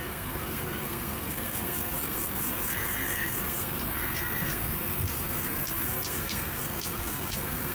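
Insects chirping in a grassy field over a steady high hiss. About halfway in, a run of short, evenly spaced high chirps begins, a couple each second.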